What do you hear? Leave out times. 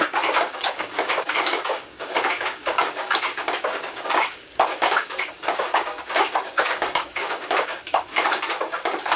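Dense, irregular clicking, scraping and rustling of hands and hand tools working on the Yanmar 155D's cylinder head during reassembly.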